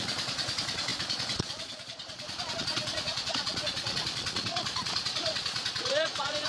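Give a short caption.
Water gushing from a pipe into a pool and splashing as people bathe in it, over a steady engine running, with voices calling out.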